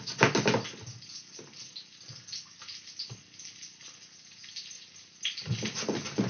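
Water running from a kitchen tap into the sink, starting about five and a half seconds in. Before it there are a few faint clicks and knocks of handling at the sink.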